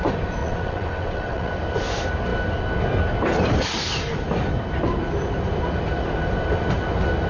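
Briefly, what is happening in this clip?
Empty coal hopper cars rolling slowly past on jointed track: a steady rumble with frequent clicks and clanks from the wheels and couplers, and a thin steady squeal.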